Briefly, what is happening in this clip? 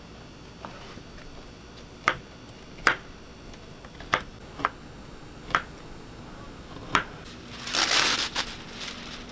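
A kitchen knife chopping fruit on a wooden cutting board.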